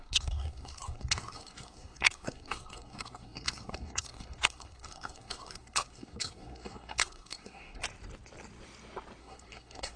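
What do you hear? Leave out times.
Close-miked chewing of large hand-made dumplings (mandu): many short, wet mouth clicks and smacks in an irregular run.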